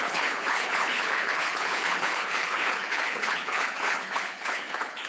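Audience applauding: many hands clapping densely, thinning a little near the end.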